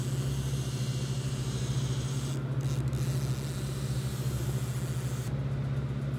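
A sport-fishing boat's engine drones steadily at trolling speed, with the rush of wake and wind over it. The rushing hiss drops away about three-quarters of the way through while the engine drone carries on.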